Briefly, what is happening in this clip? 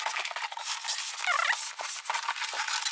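Dense rustling, scraping and clicking of cardboard and plastic packaging being wrestled out of a shipping box.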